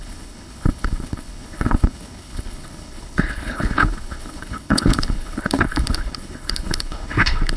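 Handling noise on a camera held on a selfie stick: low rumbling and irregular knocks and rubbing as the stick is gripped and the camera is swung about. The busiest part comes in the second half, when the camera brushes against clothing.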